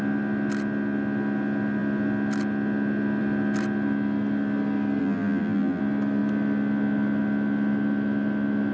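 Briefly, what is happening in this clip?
Cabin noise of a Condor Boeing 757-300, its Rolls-Royce RB211 engines running steadily with a low hum and a higher whine over a rushing noise.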